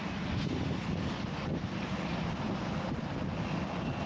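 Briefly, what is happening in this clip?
Business-jet turbofan engines running at taxi: a steady jet rush with a rough, rumbling low end.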